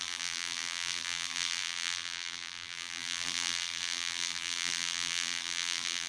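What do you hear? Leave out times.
Kylin King 'Bees Escaping' firework fountain spraying sparks with a steady hiss.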